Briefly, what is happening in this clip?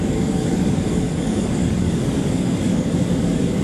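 Boeing 737-800's CFM56 jet engines heard inside the passenger cabin.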